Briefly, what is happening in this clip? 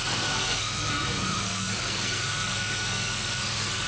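Carpet-cleaning extraction wand working across carpet: a steady suction hiss over a constant low hum from the extractor machine.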